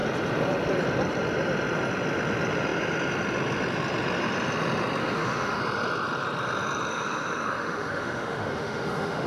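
Radio-controlled Scania truck running steadily, its sound module giving a diesel truck engine sound, over the constant noise of a busy hall.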